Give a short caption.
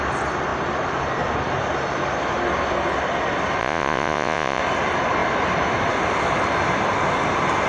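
Long passenger train of Russian Railways coaches running past at a distance: a steady rumble of the coaches' wheels on the rails, mixed with road traffic.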